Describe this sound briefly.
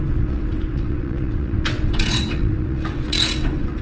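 Hand ratchet clicking in irregular runs as it works the lower rear-shock bolt of a Harley Sportster, a Torx T50 on the bolt head and a 3/4-inch wrench holding the nut.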